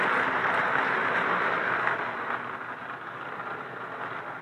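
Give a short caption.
1936 Marx 0-4-0 tin plate toy train with tin plate cars running along the track with a steady mechanical rattle.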